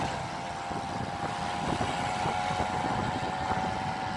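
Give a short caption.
Small two-stroke 330 grass-cutter engine fitted to a bicycle, running steadily under way, its pitch drifting slightly up and down.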